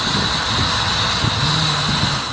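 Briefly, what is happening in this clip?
A 4x4 SUV's engine revving under load as it climbs a slope of deep, rutted snow.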